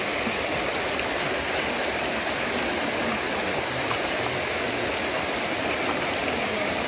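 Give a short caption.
Running water, a steady unbroken rush with no pauses or changes.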